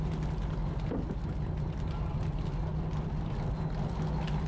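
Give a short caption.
Fishing boat's engine running at a steady drone.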